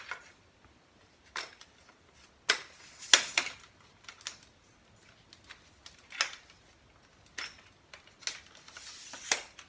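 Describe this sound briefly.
Irregular clicks and clacks of an aluminum camera tripod being handled.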